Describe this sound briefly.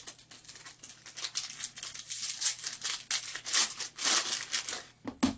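Foil trading-card packs from a 2018 Bowman Chrome box being torn open and crinkled, in several bursts of crackling wrapper noise. Scattered knocks of the box and cards being handled on a table.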